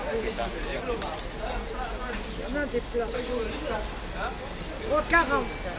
Fresh fruits and vegetables stands, cheese, nuts, etc.
Recorded wit two homemade tiny microphones (Primo EM258 omni electret capsule), clipped on the hood of my coat, plugged into a Zoom H5 in my inner pocket.